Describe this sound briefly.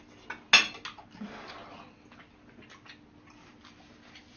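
Metal spoon clinking and scraping against a plate during a meal: a handful of sharp clinks.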